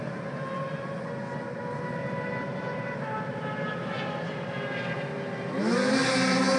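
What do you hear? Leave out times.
Several snowmobile engines running hard as the sleds race across open water.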